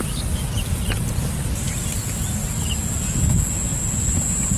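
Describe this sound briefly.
Open-field ambience.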